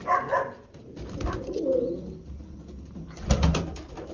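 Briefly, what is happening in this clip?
Domestic fancy pigeons cooing in a loft, several low wavering coos overlapping, with a few sharp knocks among them.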